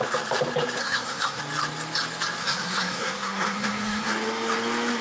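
High-speed blender running through a thick, creamy tzatziki while the tamper pushes it down onto the blades. The motor's pitch climbs slowly, then drops and winds down near the end, with a regular ticking about three or four times a second.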